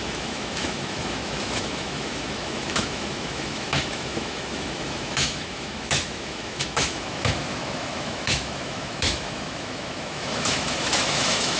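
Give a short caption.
About ten sharp knocks at uneven intervals, some close together.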